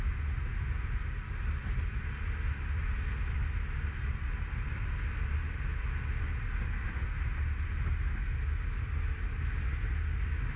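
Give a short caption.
Motorcycle cruising at a steady speed, its engine and road noise under a heavy, steady wind rumble on the microphone.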